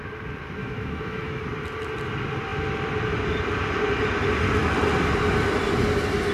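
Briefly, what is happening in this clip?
Freightliner Class 66 diesel locomotive, its two-stroke V12 engine running under load, growing steadily louder as it approaches and passes at the head of a freight train, with the wagons' wheels running over the rails behind it.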